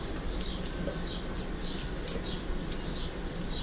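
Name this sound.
bird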